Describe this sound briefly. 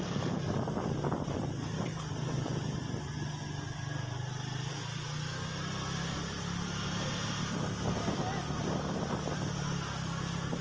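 Motorcycle engine running steadily while riding along, heard from the rider's seat.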